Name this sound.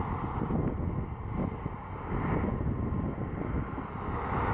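jet engine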